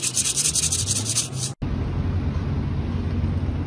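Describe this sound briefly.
Sandpaper rubbing and scraping on metal welding rods.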